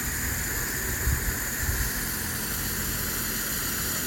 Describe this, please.
Sound effects > Objects / House appliances
WATRSpray-Samsung Galaxy Smartphone, MCU Water Hose, Shower Mode Nicholas Judy TDC
A water hose spraying in shower mode.
hose, Phone-recording